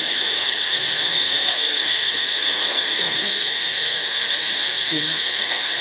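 A steady, shrill chorus of insects buzzing, with a fine fast pulsing. A brief faint low sound about five seconds in.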